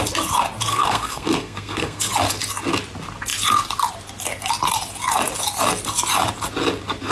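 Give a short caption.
Hard ice cubes being bitten and chewed.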